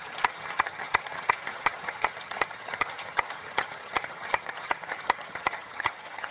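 Conference audience applauding steadily, with sharp single claps close to the microphone standing out from the general clapping.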